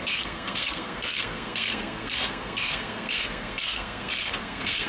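Ratchet wrench clicking in quick back-and-forth strokes, about two bursts a second, as it spins off the nut of a front anti-roll bar link.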